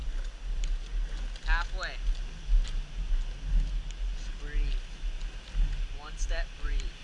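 Low, pulsing rumble of wind buffeting a body-worn camera microphone while a rescue dummy in turnout gear is dragged backward over asphalt, with faint shuffling and scraping. Short shouted calls from a distance come three times.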